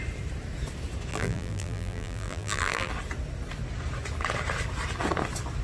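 Pages of a hardcover picture book rustling as it is opened and leafed through: a few soft paper rustles over a faint steady background hum, the loudest about two and a half seconds in.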